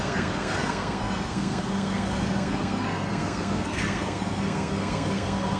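Steady background noise of a hawker centre food court: a continuous mechanical hum with a low, even tone.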